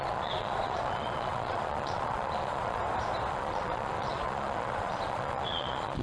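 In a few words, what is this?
bird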